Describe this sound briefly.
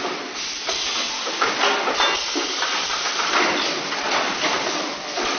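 Automatic brick-bag vacuum packing machine running: a steady hiss of air from its pneumatic and vacuum system, broken by frequent short bursts and knocks as its air cylinders fire and move.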